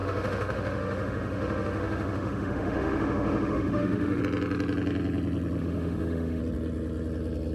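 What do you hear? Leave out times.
Ford Mustang GT's 5.0 L Coyote V8 idling steadily just after a cold start, heard through long-tube headers with no catalytic converters, an X-pipe, deleted resonators and Roush mufflers.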